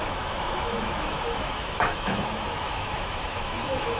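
Steady road and tyre noise inside a car cruising at about 90 km/h, with one sharp click about halfway through.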